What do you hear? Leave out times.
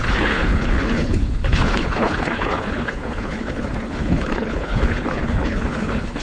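Wind rushing over the microphone of a bike-mounted or helmet camera on a fast mountain-bike descent, mixed with tyres rolling over a dirt trail; a steady rumble with a few brief lulls.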